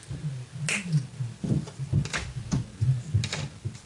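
A few faint, sharp clicks and light taps as craft supplies are handled: a small plastic acrylic paint bottle and thin wooden egg cutouts being set down on a paper plate. The sharpest click comes about a second in, with a few more over the next two and a half seconds.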